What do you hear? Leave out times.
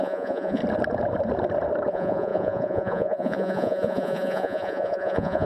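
Underwater sound of scuba divers breathing through their regulators.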